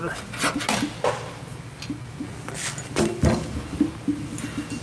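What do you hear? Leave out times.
Handling clicks and knocks of MōVI Wheels controller parts as they are unclamped and set down.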